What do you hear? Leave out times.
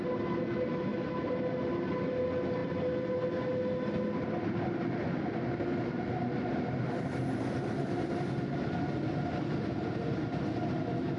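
DB class 101 electric locomotive hauling Intercity coaches along the platform.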